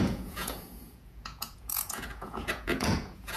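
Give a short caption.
Hand tools at work on a Triumph Bonneville's alternator cover and stator: irregular sharp metallic clicks, taps and scrapes of a screwdriver and fasteners against the metal engine casing.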